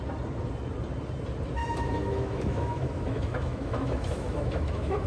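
Steady low rumble of a metro train in an underground station, with a short steady whining tone heard twice, once near the start and once about halfway through.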